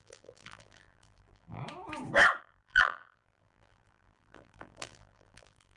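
A small dog barks at an electric fan it is afraid of: a drawn-out bark about two seconds in, then a short sharp one a moment later. A few faint ticks follow.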